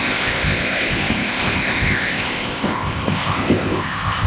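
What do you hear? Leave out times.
Heritage excursion train running by.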